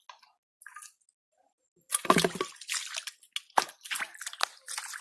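Hands splashing and squelching in shallow muddy water. A few faint drips at first, then a loud slosh about one and a half seconds in, followed by a run of smaller splashes.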